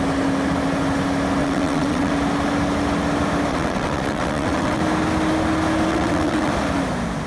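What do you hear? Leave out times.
Off-road vehicle driving.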